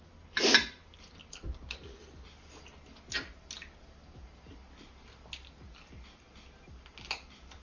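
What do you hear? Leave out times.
Close mouth sounds of eating a blue-lip mussel off its shell: scattered wet smacks and chewing clicks.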